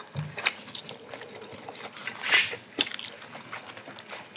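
Close-miked eating sounds: wet chewing and light clicks of chopsticks against bowls, with a short, louder breathy sound about two and a half seconds in.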